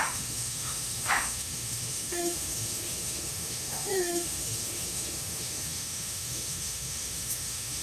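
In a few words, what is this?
wood veneer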